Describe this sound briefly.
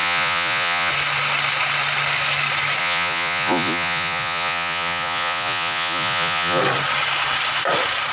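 Dark sauce with sliced spring onions sizzling steadily in a nonstick frying pan, with a few sharp knocks, likely the spatula against the pan, and a faint steady low hum underneath.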